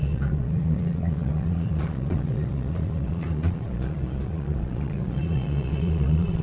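Steady low engine hum and rumble of street traffic, with a few sharp clinks of glass tumblers being handled on a steel counter about one and a half and three and a half seconds in.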